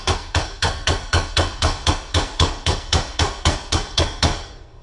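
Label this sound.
hammer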